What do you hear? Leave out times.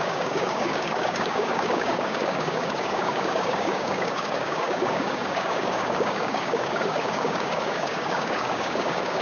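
Steady underwater hiss with faint fine crackling, as heard through a camera underwater among swimming dolphins.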